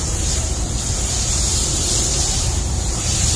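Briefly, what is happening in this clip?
Garden hose spraying water in a fine mist onto a bed of calcined clay mulch, a steady hiss over a low rumble.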